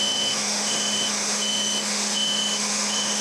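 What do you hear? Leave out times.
Wood-Mizer portable band sawmill running steadily under load as its band blade cuts through a pine log, with a high hiss of sawing.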